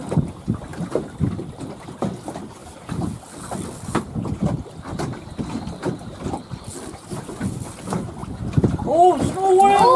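Wind on the microphone and water against a small boat's hull, with irregular knocks and gusts. A person's voice exclaims near the end.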